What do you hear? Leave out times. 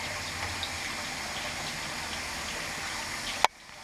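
A steady low hum and hiss of running machinery, with a few sharp clicks and knocks from the bicycle being handled and wiped with a rag.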